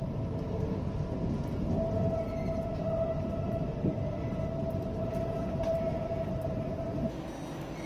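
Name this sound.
metro train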